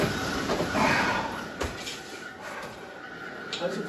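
Vasa swim trainer's fan flywheel whooshing with each arm pull, two strokes about a second apart, then dying away as the pulling stops. A single sharp knock near the middle.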